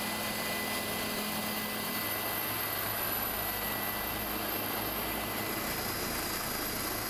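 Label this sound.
helicopter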